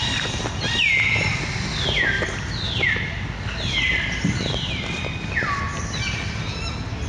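An animal calling in a regular series: about one high chirp a second, each sliding down in pitch and ending in a short level note, the loudest about a second in and the rest fading toward the end, over steady outdoor background noise.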